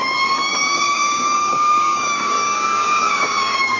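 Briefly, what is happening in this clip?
Fire engine's siren wailing, heard from inside the cab, its pitch rising and falling unevenly.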